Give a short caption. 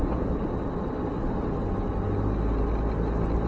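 Car driving along a road.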